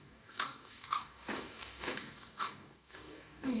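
A crisp baked cheese stick being bitten and chewed, with about five sharp crunches spread over a couple of seconds.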